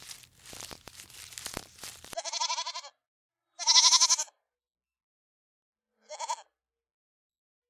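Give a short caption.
An animal.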